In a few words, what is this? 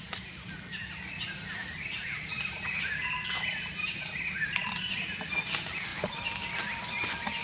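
animal calls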